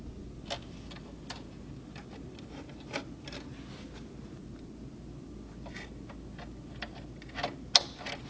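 Scattered light clicks and taps of a wiring harness and its small plastic plug being handled at a circuit board, with one sharper click about seven and a half seconds in as the two-position connector is pressed onto its terminal.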